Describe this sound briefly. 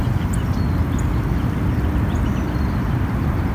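Steady low rumble of distant traffic, with small birds chirping now and then.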